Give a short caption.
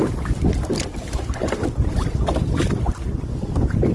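Wind on the microphone and a steady low rumble of water around a fishing kayak, with sharp, irregular knocks and clicks as a freshly caught fish and the fishing gear are handled on the kayak.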